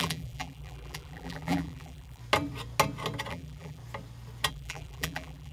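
Screwdriver tip clicking and scraping against the screws of a furnace's low-voltage terminal strip in irregular sharp clicks, the loudest two a little past halfway. A steady low hum from the 24-volt control transformer runs beneath.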